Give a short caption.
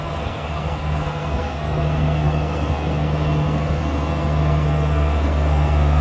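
Steiger articulated four-wheel-drive tractor's diesel engine running with a steady low drone as the tractor drives and turns.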